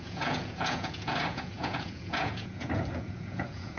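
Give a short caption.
A rake scraping and dragging over gravel and dirt in irregular strokes, with a vehicle engine idling low underneath.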